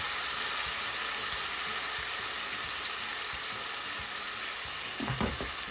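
Chicken, shrimp and crab sizzling and bubbling in a hot wok as a steady hiss that slowly dies down, the burner having just been turned off. A brief knock comes near the end.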